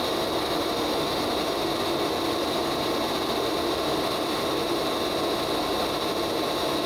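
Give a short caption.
Wieland FS-216 industrial wet-dry vacuum cleaner running steadily with a faint whine, its vacuum pump putting the drum under pressure so that the coolant is pushed back out through the return hose and pours into the machine's coolant tank.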